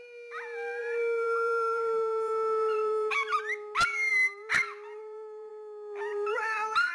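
Dog howling in a long, drawn-out note that holds steady, dropping a little in pitch near the end, with a few sharp clicks over it.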